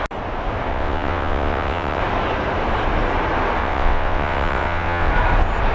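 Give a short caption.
Airliner jet engine noise: a loud, steady rush with a deep rumble.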